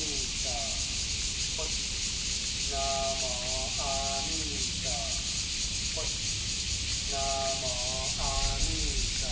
Temples nearby, Cicada sounds
Binaural recordings
Sony PCM D50+ Soundman OKM II SoundMap20120706-32)